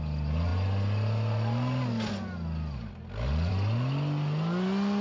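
Off-road 4x4 engine revving hard, its pitch surging up and down. About three seconds in the revs drop off sharply, then build steadily again and fall away near the end.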